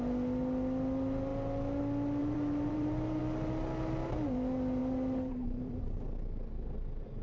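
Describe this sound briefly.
Audi TT RS's turbocharged five-cylinder accelerating flat out on a quarter-mile drag run, the engine note climbing and falling back at each upshift. It is heard mostly from inside the cabin.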